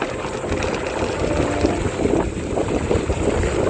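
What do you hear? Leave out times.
Mountain bike descending a dirt forest singletrack: tyres rolling over dirt and roots, with the bike rattling steadily and many small knocks.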